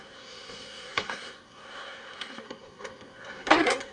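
A wooden door and its doorknob being handled: a sharp click about a second in, then a louder clatter of knocks near the end as the knob is grasped.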